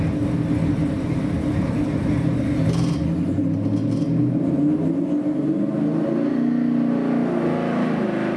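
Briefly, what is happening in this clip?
Ford 347 stroker small-block V8 crate engine with a Holley carburetor running on an engine dyno.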